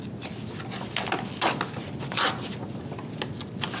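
Paper pages being pulled and torn away from a book's glued binding: paper rustling, with three or four short rips between about one and two and a half seconds in.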